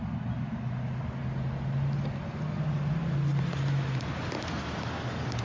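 Low, steady hum of a running vehicle engine, rising slightly in pitch around the middle and settling back, with a few light clicks from a motorcycle trunk lid being handled near the end.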